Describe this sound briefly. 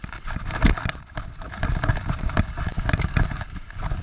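Mountain bike ridden fast over a rough dirt trail. A continuous low rumble of tyres on dirt, with the frame and chain rattling and knocking over bumps, its loudness rising and falling with the terrain.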